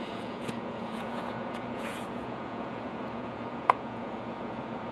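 A small chrome 9/16 socket being handled and set down on a magnetic tool mat, with two sharp metallic clicks near the end, over a steady background hum.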